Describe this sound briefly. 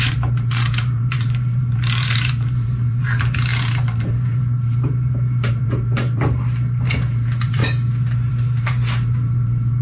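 Ratcheting torque wrench working 7/16 nuts down on a small two-stroke engine's side cover, to only about 5 foot-pounds: irregular ratchet clicks and short rattling back-strokes. A steady low hum runs underneath.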